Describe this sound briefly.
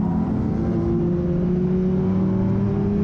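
A sport motorcycle's engine running under way, heard from the rider's seat.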